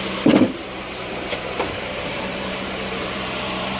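Two short knocks about half a second apart near the start, from hands working on the aircraft's metal floor structure around the stringer being removed, then a faint tick, over a steady low mechanical hum.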